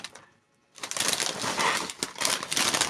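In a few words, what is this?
snack bag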